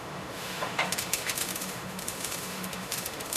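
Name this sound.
pastry crust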